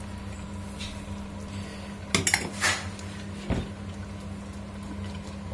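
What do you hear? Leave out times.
Egg-lemon sauce pouring from a small aluminium saucepan into a stainless steel stew pot.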